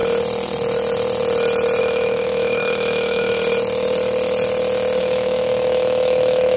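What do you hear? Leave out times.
Fuel injector from a Nissan MR18 engine being driven by a bench injector tester: a few sharp clicks.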